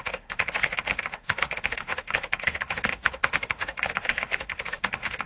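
Fast typing on a computer keyboard: a dense, uneven run of key clicks that starts abruptly.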